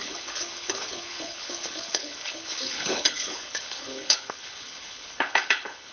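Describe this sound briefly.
A metal spatula stirs and scrapes a thick onion-tomato masala as it sizzles in mustard oil in a metal kadai, with irregular clicks and scrapes of the spatula against the pan.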